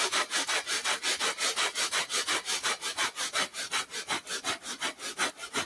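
Rapid, forceful breath-of-fire breathing through the nose: short, sharp breaths at about six a second, evenly paced, near the end of a round kept up at its fastest pace.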